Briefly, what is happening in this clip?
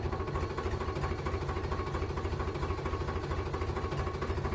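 Small motor of a miniature model machine running steadily, with a fast, even pulse and a steady whine.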